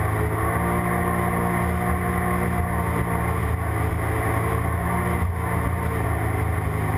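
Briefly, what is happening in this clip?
Sea-Doo GTX jet ski engine running under way. Its pitch shifts up and down with the throttle.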